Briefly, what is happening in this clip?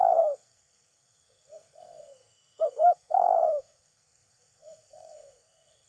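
Spotted doves cooing.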